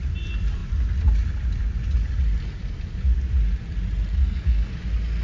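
Low, uneven rumble of a car driving through heavy rain, heard from inside the cabin, over a faint hiss of rain and spray on the wet road. A short, faint high tone comes about half a second in.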